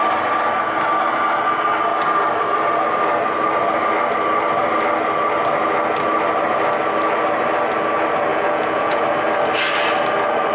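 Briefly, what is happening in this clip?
HO scale model diesel locomotive's sound decoder playing a steady diesel engine drone as the train moves.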